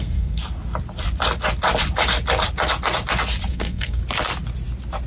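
Scissors snipping through a vinyl decal's transfer tape and paper backing, trimming off the excess in a series of short, quick snips.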